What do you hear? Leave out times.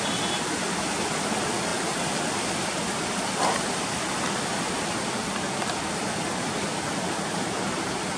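The Sapta Koshi River in flood at danger level, its silt-laden water rushing and churning past the barrage piers in a steady, loud rush.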